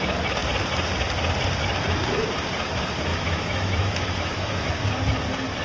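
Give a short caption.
Model trains running on a large layout, a steady rushing rumble, with people talking in the background.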